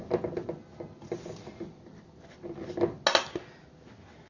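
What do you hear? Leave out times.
A spatula stirring and tossing finely chopped cabbage and carrot in a stainless steel mixing bowl.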